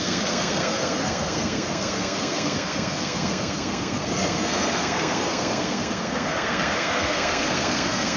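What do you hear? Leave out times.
Ocean surf breaking and washing over shoreline lava rocks.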